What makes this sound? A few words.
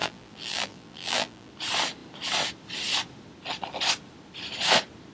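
paintbrush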